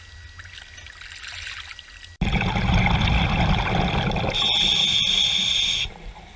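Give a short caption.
A quiet low rumble of water at the surface.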